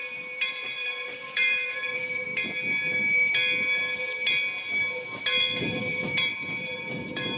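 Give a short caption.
Pere Marquette 1225, a 2-8-4 Berkshire steam locomotive, working with steam hissing in swells.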